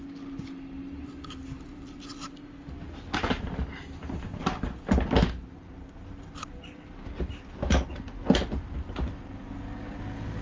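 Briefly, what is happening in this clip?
Scattered sharp metallic clinks and knocks over a low, steady hum.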